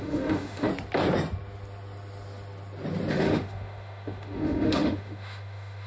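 Household handling noises: a sharp knock about half a second in and another near the end, with softer rustling between them, over a steady low hum.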